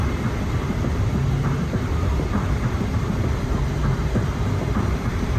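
Road noise inside a moving car's cabin at highway speed: a steady low rumble of tyres on pavement, with faint regular ticks recurring about once or twice a second.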